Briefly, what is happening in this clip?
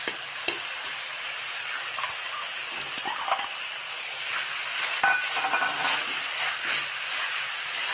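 Minced mutton, potatoes and capsicum sizzling in hot oil in a kadhai, with a spatula scraping and clinking against the pan as it is stirred.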